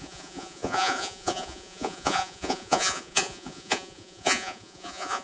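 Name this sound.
stirring pan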